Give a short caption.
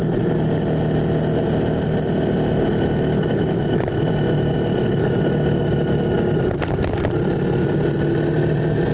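Motorcycle engine running at a steady, nearly unchanging pitch, heard from the rider's seat.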